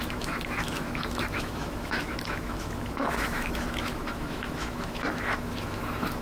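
A chihuahua crunching and gnawing a crispy dried duck knee-cartilage treat: irregular crisp crunches, the sharpest about three seconds in and a little after five seconds.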